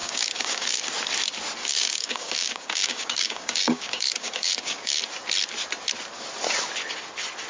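A ratchet and long socket extension loosening the last flywheel bolt: short, irregular rasping strokes of ratchet clicking and metal and gloves scraping, with one sharper click about three and a half seconds in.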